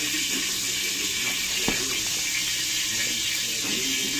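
Steady rushing hiss like water running from a tap, with a single faint click about two seconds in.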